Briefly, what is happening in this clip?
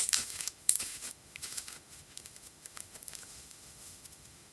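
Handling noise from plastic lip gloss tubes with rhinestone caps.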